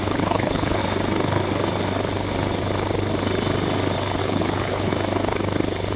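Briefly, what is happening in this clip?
MH-139A Grey Wolf helicopter, a twin-turboshaft machine, running with its rotors turning: a steady high turbine whine over the rotor's rush.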